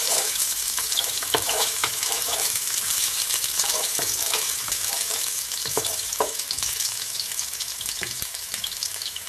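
Garlic, ginger and onion sizzling in a little olive oil in a non-stick frying pan, with a plastic spatula scraping and tapping the pan as it stirs them. Near the end the stirring stops and the sizzle gets quieter.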